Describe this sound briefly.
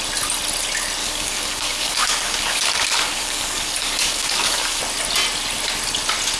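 Aquarium water sloshing and splashing in short bursts as fish are netted out of floating transport bags, over a steady trickling hiss of running water.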